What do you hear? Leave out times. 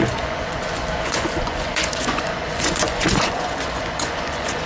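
Thin hookup wires being handled and worked with a small hand tool: scattered sharp clicks and short rustles.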